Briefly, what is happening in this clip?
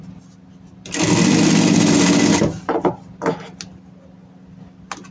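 Industrial straight-stitch sewing machine running a stitch seam through layered cotton fabric.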